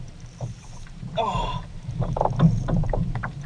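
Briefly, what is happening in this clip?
Kayak fishing sounds: scattered clicks and knocks of the fishing reel and the plastic kayak, over a low rumble of wind and water on the hull.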